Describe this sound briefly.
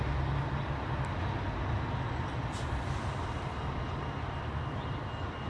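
Steady city street traffic rumble.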